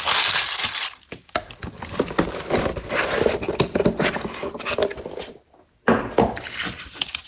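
Tissue paper crinkling and rustling as it is stuffed back into a cardboard mailer box, with small knocks of cardboard being handled as the box is closed and moved. A single sharp knock about five and a half seconds in.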